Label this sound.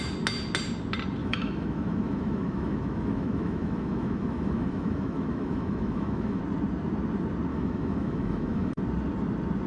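hammer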